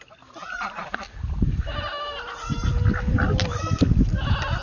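Chickens calling: a string of short squawks and clucks, with one longer drawn-out note through the middle, over a low rumbling noise on the microphone.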